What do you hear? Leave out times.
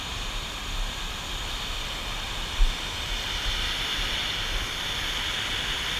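Steady rush of water pouring over a lock-and-dam spillway.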